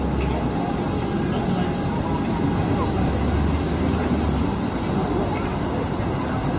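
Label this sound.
ambient noise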